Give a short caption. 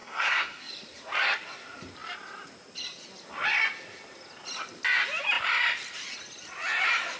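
Parrots squawking: harsh, raspy calls at irregular intervals, some coming in quick runs of several.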